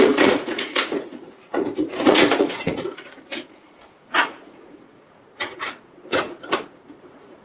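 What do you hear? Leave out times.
Desktop computer case being closed: the plastic fan duct pressed into place over the CPU cooler and the metal cover put on and slid shut, a run of clicks, knocks and scrapes.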